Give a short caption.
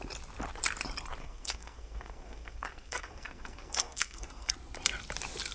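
Close-miked chewing of a mouthful of fettuccine Alfredo noodles, with many small wet mouth clicks and smacks throughout.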